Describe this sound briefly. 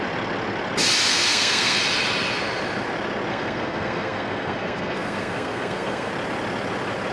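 Kenworth T800 idling.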